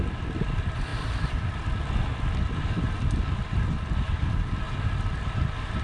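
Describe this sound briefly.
Wind buffeting the microphone of a stem-mounted camera on a moving road bike, over the steady rumble of tyres on tarmac.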